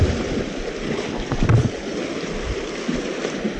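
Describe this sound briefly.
Wind buffeting a body-worn camera's microphone, with a steady hiss and low rumbling gusts, and a few knocks from handling the rod and gear.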